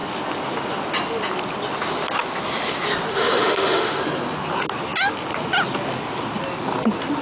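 Persian cat giving a few short meows in the second half, the last one falling in pitch near the end, among a few sharp clicks, the loudest a pair about two seconds in.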